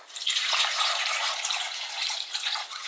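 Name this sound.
knife chopping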